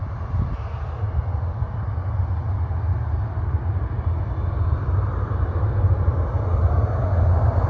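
Boeing 737 jet engines running on the runway, growing steadily louder, with wind buffeting the microphone.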